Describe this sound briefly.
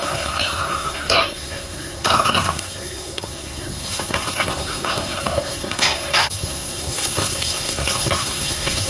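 Chopped onion and vegetables sizzling in oil in a nonstick pot while a wooden spoon stirs, scrapes and knocks against the pan, with thicker stirring of beans and tomato paste later on.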